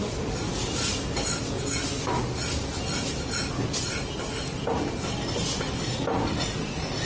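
Meat cleaver chopping chicken pieces on a wooden log chopping block: three sharp strikes, each with a short metallic ring, spread a couple of seconds apart, among lighter taps and clatter of the blade.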